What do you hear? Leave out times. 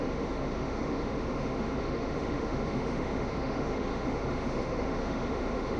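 Mercedes-Benz Citaro G articulated bus engine idling at a steady pitch, heard from inside the passenger cabin while the bus stands still.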